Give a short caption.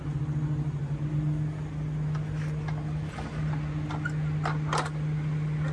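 Steady low hum of an idling diesel truck engine.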